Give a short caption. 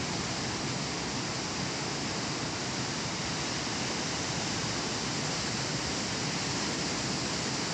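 Ocean surf breaking on a rocky shore.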